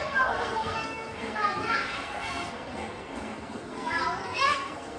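Children's voices in the background: faint, scattered chatter and calls of children playing, with no close voice speaking.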